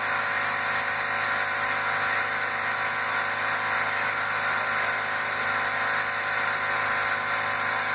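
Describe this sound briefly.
Steady hiss of compressed air from a spherical air bearing, with a steady hum of several tones underneath from the prototype's spinning reaction wheels.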